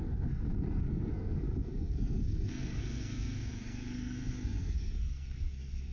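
A four-wheel-drive's engine working hard under load as it climbs a soft-sand dune, with a heavy, uneven low rumble. The climb falls short.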